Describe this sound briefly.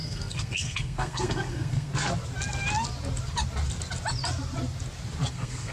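Short rising squeaky chirps from animals, repeated several times, with scattered sharp clicks over a steady low hum.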